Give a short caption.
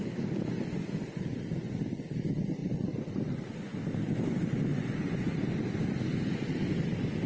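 Stormy sea surf breaking and splashing against the concrete blocks of a pier, with foaming wash over a pebble beach. Strong wind rumbles steadily on the microphone.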